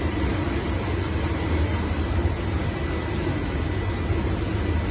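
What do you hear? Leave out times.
Freshly overhauled diesel fire-pump engine running steadily under test, with a faint steady high whine over the engine note.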